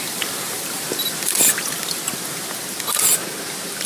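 Two camera shutter clicks, about a second and a half apart.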